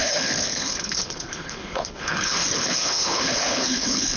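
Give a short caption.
Fishing reel clicking as a lake trout is played and reeled up through the ice.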